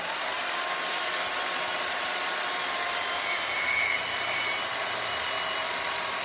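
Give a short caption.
Harbor Freight portable bandsaw running and cutting into a 6061 aluminum round billet.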